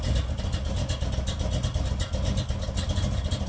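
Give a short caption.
AMC 401 V8 idling through Flowmaster exhaust with a choppy, lumpy idle: the exhaust note pulses unevenly at a steady low engine speed, with no revving.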